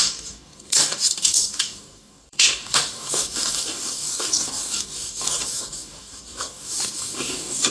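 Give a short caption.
The plastic housing of an HP LaserJet M501 laser scanner unit being taken apart by hand with a small screwdriver. Its cover clips are pried and released in a series of sharp clicks and clatters of plastic and metal.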